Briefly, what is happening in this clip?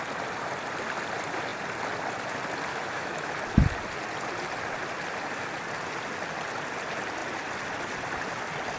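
Small mountain stream swollen with snowmelt, running steadily with an even rushing sound.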